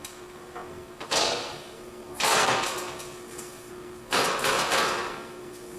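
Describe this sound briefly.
Panic-bar exit device on a steel test door being worked by hand.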